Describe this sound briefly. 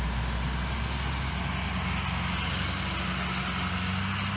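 Fire engine's diesel engine running as it drives slowly past, a steady low hum.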